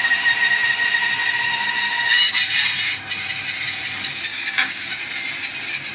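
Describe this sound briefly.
Bandsaw cutting through a round block of wood: a steady high-pitched whine with a cutting hiss.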